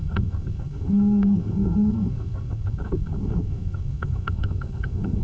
contact microphones on a branch of tree rubing to other tree in a wind